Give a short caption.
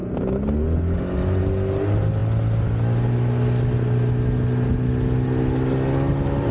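Small outboard motor on an inflatable dinghy throttling up.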